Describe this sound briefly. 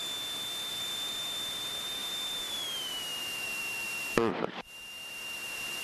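Cessna 172 cockpit noise with the engine running: a steady rushing sound under a high whine.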